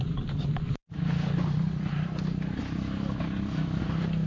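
Small motorcycle engine running steadily while riding, with a brief dropout about a second in.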